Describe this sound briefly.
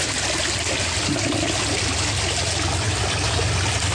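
A small stream running, an even hiss over a low rumble.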